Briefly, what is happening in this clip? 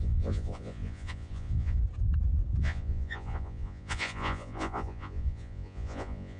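Sheet-metal panel being shaped on a homemade English wheel, rolled back and forth between the upper wheel and the lower anvil die.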